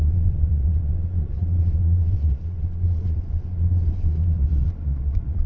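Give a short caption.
Steady low rumble of a car driving along a road, as heard inside the cabin: engine and tyre noise.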